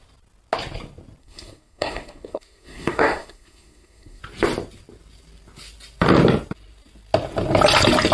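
A fork stirring and scraping lettuce leaves in a ceramic bowl, a handful of short, separate strokes. Near the end, water starts running steadily.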